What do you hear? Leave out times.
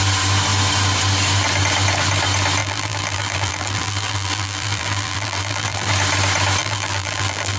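Automatic commutator-making machine running.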